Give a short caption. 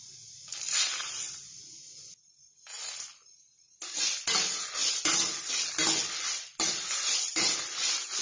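Steel ladle stirring and scraping dry coriander seeds, chana dal and dried red chillies around a metal kadai as they dry-roast.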